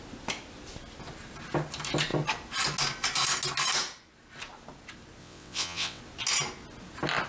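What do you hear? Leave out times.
Clicks and metallic clinks of bolts, washers and nuts and an aluminum tilt-mount bracket handled against a solar panel's aluminum frame as they are fitted by hand.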